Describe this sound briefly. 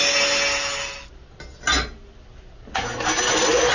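Angle grinder with an abrasive cut-off disc cutting through a steel circular saw blade.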